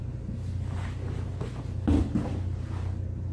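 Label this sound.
body on mat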